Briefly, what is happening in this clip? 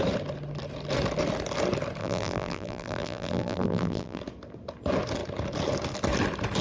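Plastic poly mailer bag crinkling and crackling irregularly as it is opened and handled.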